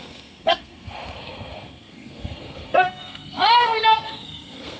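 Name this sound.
human voice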